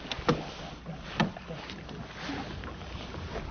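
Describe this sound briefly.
Scattered knocks and clicks of rod, reel and boots on a bass boat's deck while a hooked bass is being played.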